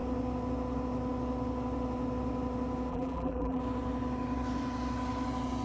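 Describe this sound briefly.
Rice combine harvester running steadily with a constant hum while it unloads threshed paddy through its grain auger spout.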